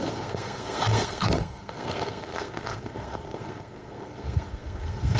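A metal apple corer being pushed and twisted through a cooking apple, with soft, irregular crunching and scraping of the flesh. A few sharper crunches come about one and a half seconds in and just before the end.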